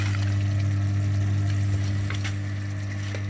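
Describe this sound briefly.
Hand lifting a sea urchin out of a plastic bag of water.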